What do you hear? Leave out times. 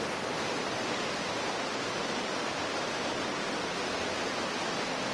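The Aare river rushing through a narrow rock gorge.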